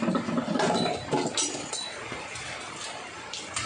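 Small metal compressor parts and hand tools clinking and knocking while a freezer compressor is taken apart by hand. There is a cluster of sharp clinks in the first two seconds, then a couple more near the end.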